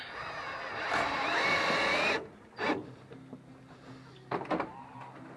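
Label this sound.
bird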